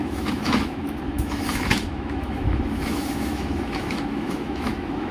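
Plastic and paper shopping bags rustling and crinkling as clothes are handled in and out of them, in several short crinkles with the loudest about one and a half seconds in, over a steady low hum.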